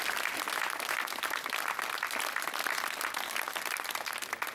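Large outdoor crowd applauding: many overlapping hand claps, thinning out and growing quieter toward the end.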